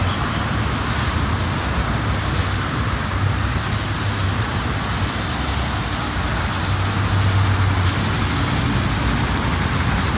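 City bus engine running at low speed as the bus creeps forward, a steady low hum with an even hiss over it, slightly louder about seven seconds in.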